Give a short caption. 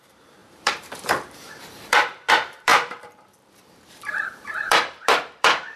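Pallet top boards being pried apart with a pry bar, the wood and nails creaking and cracking.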